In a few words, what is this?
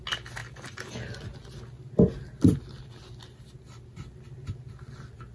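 sponge brush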